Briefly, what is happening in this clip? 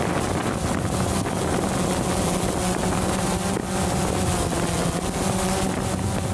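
Low rumbling wind noise on the microphone.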